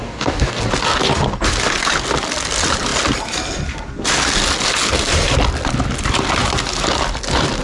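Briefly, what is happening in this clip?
Household items being handled and rummaged through, giving scattered clicks, knocks and rustling, with indistinct voices in the background.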